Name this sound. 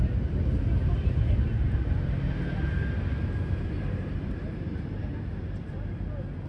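vehicle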